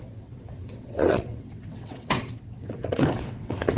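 Packing tape on a cardboard parcel being slit with a box cutter and the cardboard flaps pulled open: four short rips and scrapes, the first about a second in.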